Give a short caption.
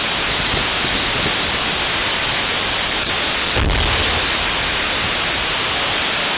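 Live fire from an M1A1 Abrams tank's 120 mm main gun.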